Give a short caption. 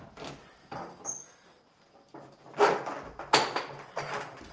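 Timber boards and offcuts knocking, sliding and scraping on a wooden plank floor as they are handled and laid out, in irregular bumps and scuffs with a few sharper knocks.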